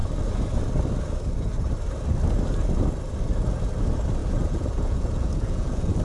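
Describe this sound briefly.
Motorcycle riding along an unpaved dirt track: engine and road noise in a steady, low rumble.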